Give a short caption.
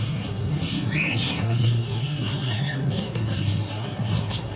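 Parrots giving short rising chirps and whistles, several scattered through, over a steady low hum.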